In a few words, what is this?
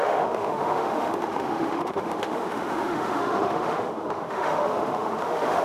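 skateboard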